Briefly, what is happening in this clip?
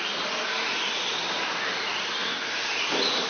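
Several 1/10-scale electric 4WD short course RC trucks racing on a dirt track: the high whine of their electric motors rises and falls in pitch as they speed up and slow down.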